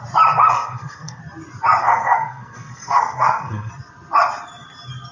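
A dog barking repeatedly: short barks, some in quick pairs, spaced irregularly, over a steady low background hum.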